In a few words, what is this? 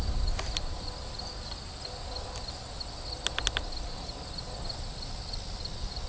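footsteps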